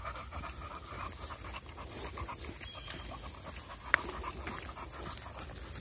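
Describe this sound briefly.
Boxer dogs panting as they walk on leash, over a steady high-pitched drone of insects.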